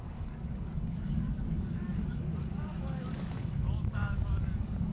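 Wind buffeting the microphone, a steady low rumble, with faint distant voices of players calling on the field.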